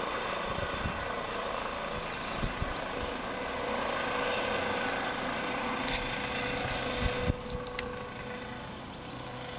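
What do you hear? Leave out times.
Distant rescue helicopter flying toward the listener.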